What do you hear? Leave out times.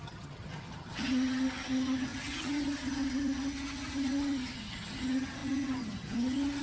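Concrete poker vibrator running with a steady hum as it compacts wet concrete in a roof slab.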